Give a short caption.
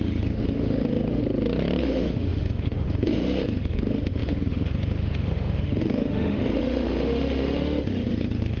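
Dirt bike engine running hard along a trail, its revs rising and falling continuously as the rider works the throttle.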